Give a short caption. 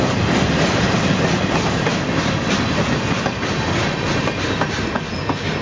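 Freight train's boxcars rolling past, wheels clicking and clattering over the rails.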